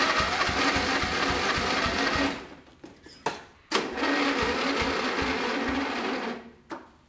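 Garden tractor's electric starter cranking its Briggs & Stratton engine in two bursts of about three seconds each, with a short pause between them. The engine does not catch: the battery is nearly dead.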